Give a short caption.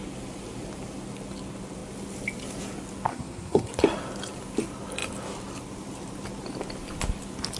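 Sparse small clicks and knocks with close wet mouth sounds over a steady low hum, as a beer can and a full frosted mug are handled at the table.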